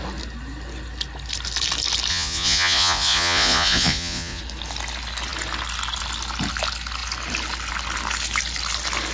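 Water from a garden hose running and splashing onto dry potting soil in a planter basket, growing louder about one and a half seconds in.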